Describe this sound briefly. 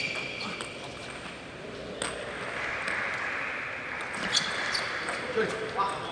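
Table tennis rallies: a celluloid-type ball clicking off rubber-faced rackets and the table in quick sharp taps, several points' worth, with voices between the rallies.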